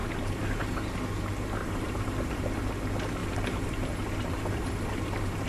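A pan of chicken and pickled bamboo shoot curry bubbling steadily on the stove, with many small pops and gurgles, over a low steady hum.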